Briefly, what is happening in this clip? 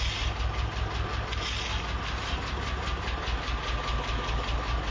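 Tractor's diesel engine running steadily with a low, even throb.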